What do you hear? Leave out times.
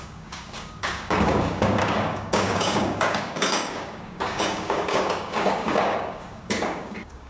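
DeWalt plastic tool case being opened and rummaged through: latches and lid clicking, tools knocking and rattling against the hard plastic.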